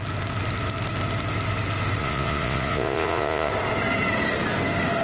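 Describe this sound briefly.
Norfolk Southern intermodal freight train: the diesel locomotives' steady drone and tone grow louder over the hiss of rain as they approach.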